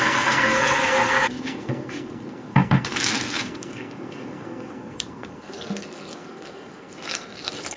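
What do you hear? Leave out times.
Kitchen tap running into a stainless steel sink in three spells, the last one rinsing a head of broccoli under the stream. Between the spells come scattered light clicks and taps of kitchen handling.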